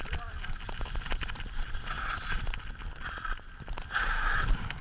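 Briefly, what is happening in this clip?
Mountain bike clattering and rattling over a rough, rocky trail on a fast descent: dense, irregular jolts and knocks from the frame, chain and suspension, with a steady higher hum underneath.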